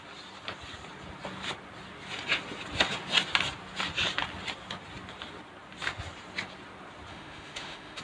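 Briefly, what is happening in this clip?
A sheet of paper being folded and its creases pressed down by hand: faint rustles and crinkles in short, irregular spurts.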